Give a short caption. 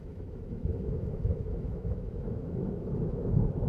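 Thunder from a lightning strike about 680 m away: it starts suddenly.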